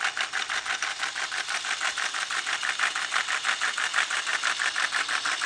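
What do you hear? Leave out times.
Motor-driven Lego Technic V-twin model engine running, its plastic pistons and linkages clattering in a fast, even rhythm.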